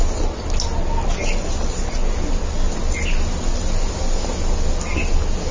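Chewing and wet mouth clicks of people eating pizza, over a steady low hum, with a few faint bird chirps.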